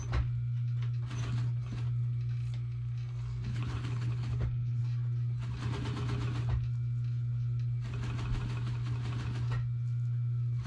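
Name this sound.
sewing machine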